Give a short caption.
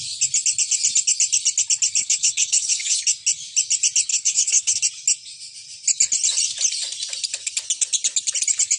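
Fischer's lovebirds chattering.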